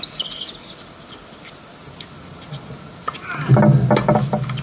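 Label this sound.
tennis ball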